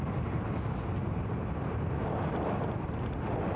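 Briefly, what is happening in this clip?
Cabin running noise of an N700-series Shinkansen at speed, heard from inside the passenger car: a steady low rumble and hiss of wheels, rails and air.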